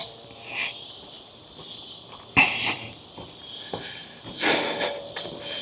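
Steady chorus of insects in the trees, with a walker's breaths close to the microphone; two louder breaths stand out, about two and a half and five seconds in.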